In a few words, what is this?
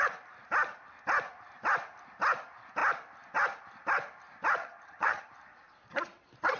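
dog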